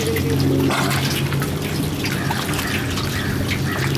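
Water splashing and dripping as a dog paddles through a lake, with one louder splash about a second in. A steady low hum runs underneath.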